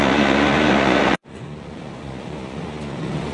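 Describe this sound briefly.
Steady industrial machinery drone with a low hum and a hiss over it.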